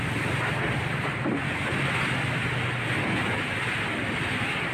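Storm wind and rain against a corrugated tin roof and woven bamboo walls: a steady rushing noise with a couple of brief rattles, the wind strong, like a typhoon.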